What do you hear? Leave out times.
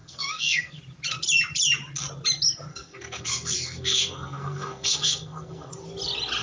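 Small birds chirping: many short, quick, falling calls overlapping one another throughout, over a low steady hum.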